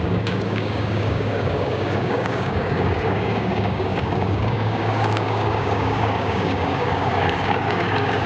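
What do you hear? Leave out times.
Racing jet skis (personal watercraft) running at speed.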